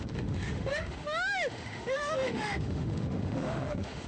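Wind buffeting the onboard camera microphone as a Slingshot reverse-bungee ride capsule swings and flips, with the riders shrieking over it; the loudest cry, about one and a half seconds in, rises and falls in pitch.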